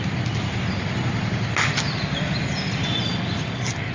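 Outdoor ambience with a steady low hum and a few faint high chirps, broken once about two seconds in by a single sharp hand clap, the kind used to signal a change of exercise.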